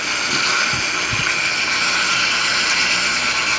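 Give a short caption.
Battery-operated toy fishing game running: its small motor and plastic gears whir steadily as the two fish ponds turn.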